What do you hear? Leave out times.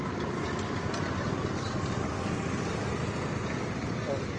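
Street ambience: a steady rumble of road traffic with people talking over it.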